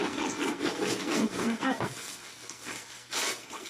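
Plastic packaging rustling and crinkling as a poly mailer bag and a clear plastic garment bag are handled, in irregular bursts, busier for the first two seconds and sparser after.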